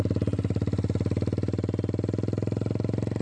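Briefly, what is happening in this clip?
Motorcycle engine running steadily at road speed, with a fast, even pulse of engine firing.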